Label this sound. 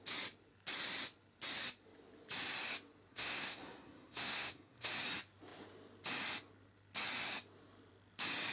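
spray paint can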